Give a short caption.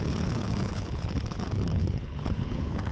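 Motorcycle engine running at speed, with rushing wind on the microphone.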